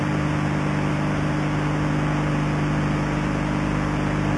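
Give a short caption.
Steady electrical hum with constant hiss on an old videotape soundtrack, unchanging throughout, with no footsteps or other sounds from the performance heard above it.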